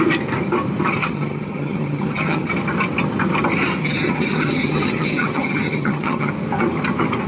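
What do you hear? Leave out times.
Tata Hitachi crawler excavator's diesel engine running steadily under load while it digs gravel.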